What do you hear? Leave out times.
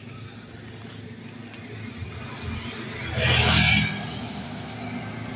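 A motorcycle passing close by.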